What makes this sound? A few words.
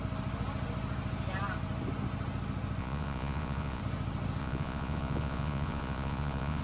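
boat engine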